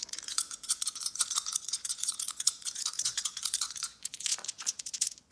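Dice being shaken, rattling and clicking rapidly for about four seconds. A few scattered clicks follow, then a single louder clack near the end as they are thrown down.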